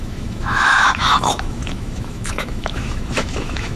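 Paper food wrapping rustling as it is opened, about a second in, then a few short crunching bites of food.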